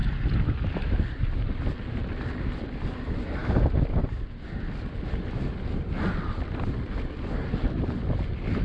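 Wind buffeting the microphone of a mountain bike speeding downhill on a loose gravel track, with the rush and crunch of the tyres and steady rattling of the bike.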